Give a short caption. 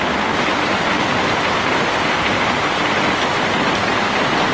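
Steady rain falling outside, an even hiss that holds at the same level throughout with no distinct drops or breaks.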